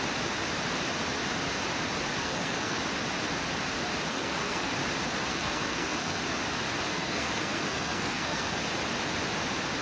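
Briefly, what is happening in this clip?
Steady, unbroken rush of Brooks Falls, whitewater pouring over the rock lip of the waterfall.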